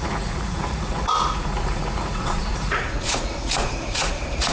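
Kitchen knife chopping green onions on a wooden cutting board, starting about three seconds in, at about two sharp chops a second. Before that there is a faint steady low sound and a single click.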